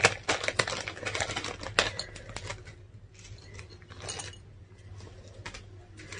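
Small packaging bag crinkling and rustling as an earring card is pulled out of it, a dense run of crackles over the first few seconds, then a few faint rustles.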